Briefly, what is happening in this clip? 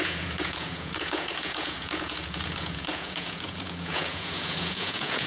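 A cedar tree's trunk cracking and snapping as the pull line draws it over.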